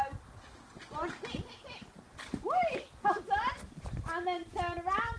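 Hoofbeats of a pony ridden away at pace, with a raised voice calling out several times over them.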